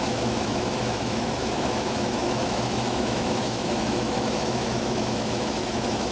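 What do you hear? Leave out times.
Steady rushing air from a gravity-feed automotive paint spray gun laying down a coat of color, mixed with the paint booth's airflow.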